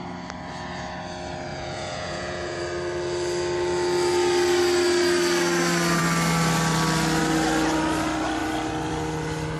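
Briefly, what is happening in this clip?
Hurricane ultralight aircraft's engine and propeller running as it passes low overhead.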